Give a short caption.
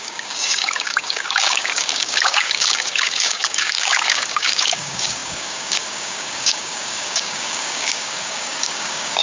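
A few sharp cutting clicks.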